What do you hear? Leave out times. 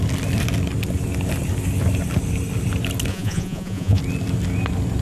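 Spinning reel being wound in on a bent rod to bring up a small catch, with scattered light clicks and ticks, over a steady low hum.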